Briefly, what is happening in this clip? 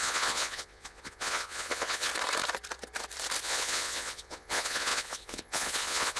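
Sheets of printed packing paper being crumpled and pulled off small diecast toy trains by hand, in irregular bursts of rustling and crinkling with short pauses between.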